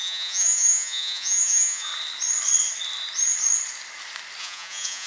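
A songbird singing a repeated two-note phrase, a short high note then a lower one, about once a second, dying away near the end.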